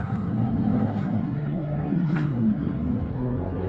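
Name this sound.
car engine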